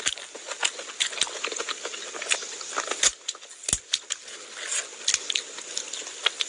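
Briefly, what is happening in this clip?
Close-miked eating sounds: wet chewing and many quick mouth clicks and crackles as chicken curry and rice are eaten by hand and meat is bitten off a chicken leg.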